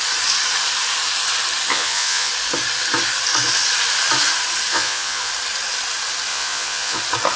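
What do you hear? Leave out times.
Sliced bamboo shoots sizzling in hot oil in a non-stick wok, turned with a wooden spatula that knocks and scrapes against the pan at irregular moments.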